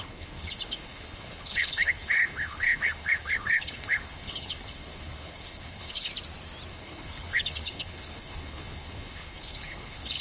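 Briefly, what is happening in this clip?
European bee-eater calling.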